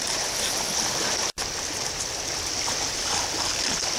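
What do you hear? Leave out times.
Steady hiss of a shallow creek running past ice along its bank.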